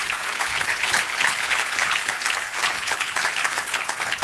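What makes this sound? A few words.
applause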